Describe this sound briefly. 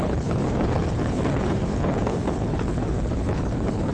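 Strong wind buffeting a phone's microphone with a loud, steady low rumble, over the wash of surf breaking on the beach.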